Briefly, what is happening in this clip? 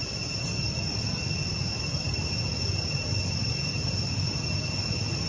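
A steady, unbroken high-pitched insect drone with a low rumble underneath.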